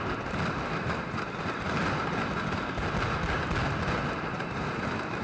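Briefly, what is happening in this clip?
Mascletà firecrackers exploding in a dense, unbroken barrage, the bangs running together into one continuous loud rumble. Heard through an action camera's waterproof housing.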